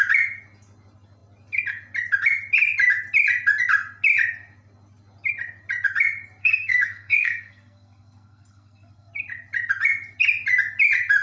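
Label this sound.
bulbul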